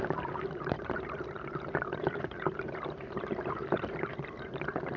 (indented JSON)
{
  "title": "Craighead Avenue Park, Glasgow, Glasgow City, UK - Hydrophone Recording of Molendinar Burn",
  "date": "2015-06-26 20:00:00",
  "description": "Underwater hydrophone recording of Molendinar Burn where it enters Craighead Avenue Park as a small waterfall.",
  "latitude": "55.88",
  "longitude": "-4.19",
  "altitude": "73",
  "timezone": "Europe/London"
}